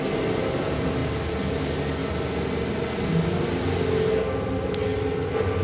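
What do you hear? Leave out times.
Car-wash pressure washer running steadily, its motor humming under the hiss of the spray.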